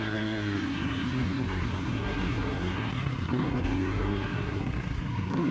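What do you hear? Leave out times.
Kawasaki motocross bike's engine, heard close up from the bike, revving hard and dropping away over and over as the rider accelerates, shifts and backs off for corners.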